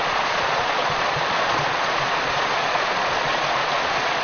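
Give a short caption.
Steady, even hiss with no clear events in it.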